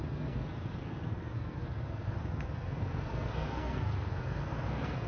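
Steady motor-vehicle traffic noise: a continuous low rumble of engines and tyres with no single event standing out.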